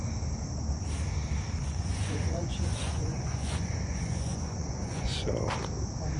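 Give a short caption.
A steady, high-pitched insect drone, the summer chorus of crickets, over a low background rumble.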